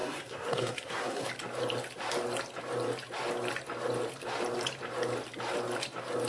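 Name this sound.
washing machine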